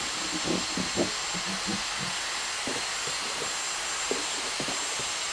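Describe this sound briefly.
Dyson V6 cordless handheld vacuum running steadily with a high whine, sucking up loose styrofoam packing beads through its hose attachment. Scattered light clicks and knocks come as the nozzle works among the styrofoam in a cardboard box.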